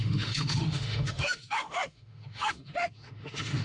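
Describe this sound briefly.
Short, sharp barks and yips, about a dozen in quick bursts with short gaps between them, over a steady low hum.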